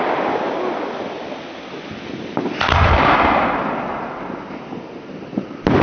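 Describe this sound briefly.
Aerial fireworks bursting overhead.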